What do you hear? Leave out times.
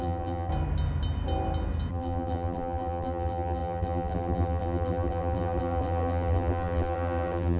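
Approaching Norfolk Southern freight locomotive's air horn sounding long blasts broken by short gaps.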